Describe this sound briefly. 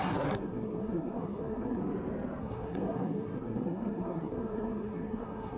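Boeing F/A-18D Hornet's twin General Electric F404 turbofans, a loud steady jet rumble heard from the ground, with voices in the background.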